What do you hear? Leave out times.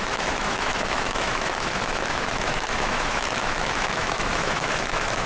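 Heavy rain falling steadily: a dense hiss of countless drops striking hard surfaces, with many small sharp ticks.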